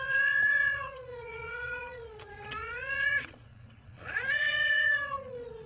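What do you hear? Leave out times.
A domestic cat yowling in anger.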